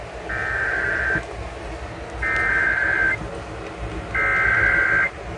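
Emergency Alert System SAME header: three bursts of data tones, each just under a second long and about a second apart, played through a small smart speaker. Right at the end, the steady two-tone EAS attention signal begins.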